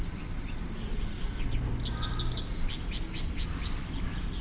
金峰鄉介達國小, 台東縣 - birds sound
birds sound, Sports field in school
Jinfeng Township, 東64鄉道, 14 March 2018, ~15:00